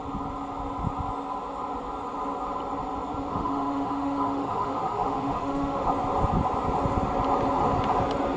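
Two coupled PKP class EU07 electric locomotives approaching, their steady electric hum growing louder as they draw near, with scattered low thumps.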